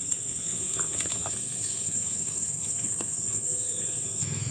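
Steady high-pitched drone of an insect chorus, with a few faint clicks and knocks.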